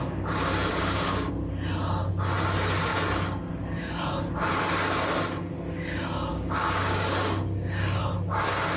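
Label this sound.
breath blowing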